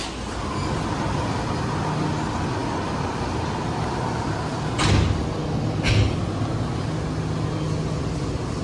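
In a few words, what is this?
machine hum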